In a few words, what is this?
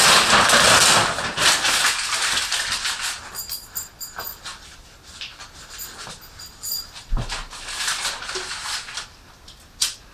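newspaper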